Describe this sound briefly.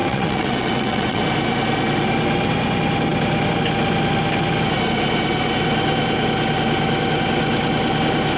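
LS compact tractor's diesel engine running at high throttle to drive a hydraulic auger.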